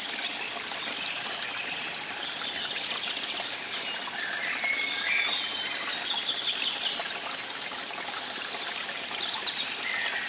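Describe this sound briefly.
Steady trickle of running water, like a small stream.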